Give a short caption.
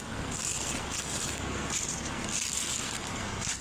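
Clear plastic shirt packaging crinkling and rustling in short, irregular bursts as the bagged shirts are handled, over a steady low rumble.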